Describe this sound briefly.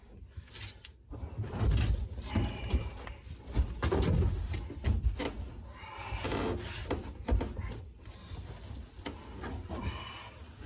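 Car carpet being handled, shifted and pressed into place inside a car body.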